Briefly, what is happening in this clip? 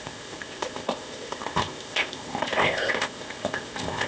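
Hands handling the soft, squishy plastic pieces of an LOL Surprise doll capsule, giving faint, irregular clicks, taps and rustles.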